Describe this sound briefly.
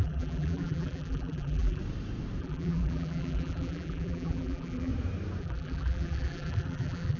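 Street traffic.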